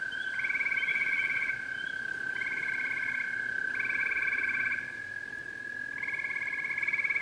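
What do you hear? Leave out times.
Night chorus of frogs.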